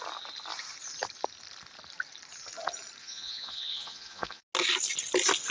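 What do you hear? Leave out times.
Water dripping in small clicks and drops from a folding net fish trap lifted out of a stream.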